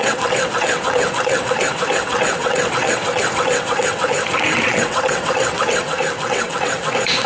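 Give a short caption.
Homemade Stirling engine running.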